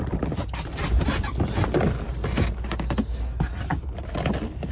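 Clear plastic storage bins being handled and shifted, giving a string of hollow plastic knocks, clicks and rattles. One knock about two seconds in is louder than the rest.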